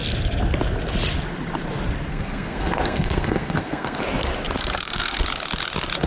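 Short scratchy rustles as fly line is handled, then, about five seconds in, a fly reel's click-and-pawl drag screams for about a second and a half as a hooked salmon pulls line off the reel. It stops abruptly.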